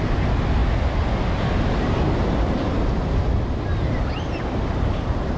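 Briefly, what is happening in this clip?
Surf breaking and washing up a sandy beach, a steady rushing noise, with wind buffeting the microphone and adding a low rumble.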